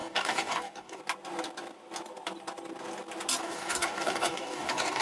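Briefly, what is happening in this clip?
Unboxing handling noise: plastic wrapping rustling, a cardboard box being handled and a conference microphone unit and its cable being pulled out, with a run of clicks and knocks. A steady low tone lies underneath.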